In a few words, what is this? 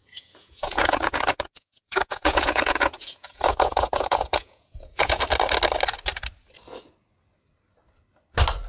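vacuum cleaner; screwdriver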